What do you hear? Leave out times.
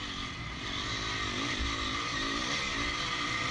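Enduro motorcycle engine heard from the bike's onboard camera, revving up and falling back over and over as the rider works the throttle through a dirt test, with occasional knocks from the bike over bumps.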